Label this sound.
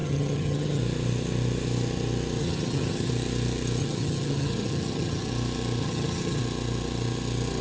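snowblower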